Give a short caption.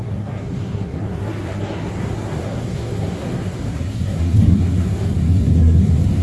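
Tunnel car wash machinery running.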